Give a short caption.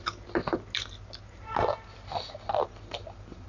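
Wet, sticky smacks and clicks of a thick grey clay paste being squished by hand and chewed up close to a clip-on microphone, in an irregular run of sharp sounds.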